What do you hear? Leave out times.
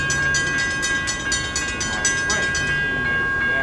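Railroad grade crossing warning bell ringing with rapid, evenly spaced strikes over a steady ringing tone.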